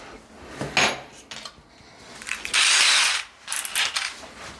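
Cordless drill with a 3 mm bit drilling into the tiled wall in one short burst of a little under a second, about halfway through. Light knocks and clicks from handling come before and after it.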